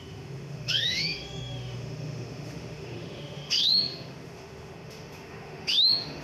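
Domestic canary giving short, sharp sweeping chirps, three of them about two seconds apart, with faint thin whistles between them, over a steady low hum.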